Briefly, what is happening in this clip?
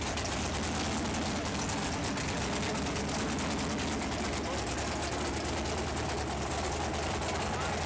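Drag car engine held at high revs through a long burnout, so loud close up that the recording distorts.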